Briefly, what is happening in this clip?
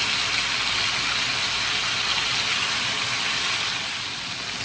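Marinated chicken fillets frying in hot oil in a pan, giving a steady sizzle.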